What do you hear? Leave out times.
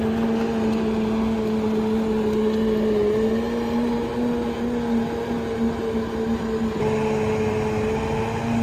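Low street rumble.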